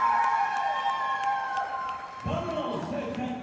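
Audience cheering in answer to a shout-out, led by one long held whoop that falls slightly and lasts about two and a half seconds, then voices talking.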